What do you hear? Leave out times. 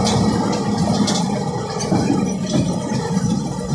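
Tatra T148 truck's air-cooled V8 diesel engine running steadily under way, heard from inside the cab, with scattered knocks and rattles over the rough track.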